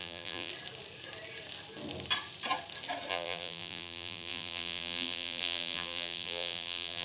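Corn cutlets sizzling in oil on a flat pan: a steady frying hiss that grows a little louder about four and a half seconds in. There are a couple of light knocks near the middle.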